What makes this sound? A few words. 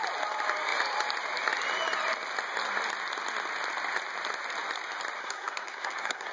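applause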